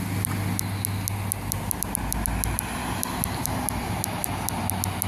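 Small engine of a custom mini sportbike idling quietly with a steady low hum, while light, sharp ticks come irregularly, about four a second.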